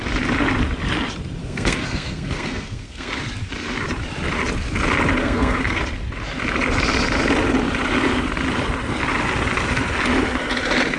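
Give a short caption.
Mountain bike riding fast down a dirt trail: a steady rumble of tyres on the ground and wind buffeting the microphone, with frequent sharp knocks and rattles as the bike hits roots and rocks.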